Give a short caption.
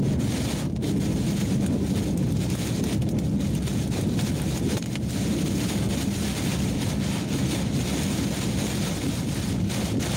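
Hurricane-force eyewall wind and heavy rain battering a truck, heard from inside the cab: a loud, continuous rush of wind with rain hitting the windshield.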